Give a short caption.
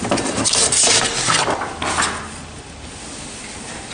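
Paper and small objects being handled on a wooden desk.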